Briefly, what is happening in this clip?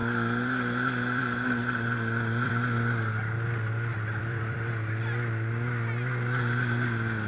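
Snowmobile engine running steadily with no revving, its pitch wavering slightly.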